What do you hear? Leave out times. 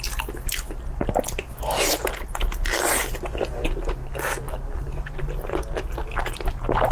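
Close-miked eating: wet chewing, biting and mouth sounds as spicy noodles and sauce-glazed braised meat are eaten.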